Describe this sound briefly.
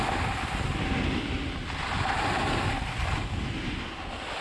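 Snowboard edges scraping over packed snow, swelling and fading with each turn, mixed with wind rushing on the microphone.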